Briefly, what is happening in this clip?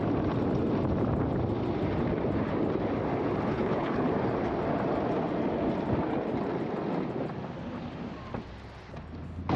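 Pickup truck pushing heavy wet slush with a Sno Power F14 front plow blade: a loud, steady rough scraping and driving noise.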